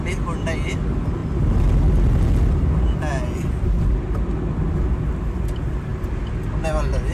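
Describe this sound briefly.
Car cabin noise while driving: a steady low rumble of engine and tyres on the road.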